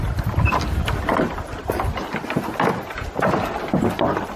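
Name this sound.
footsteps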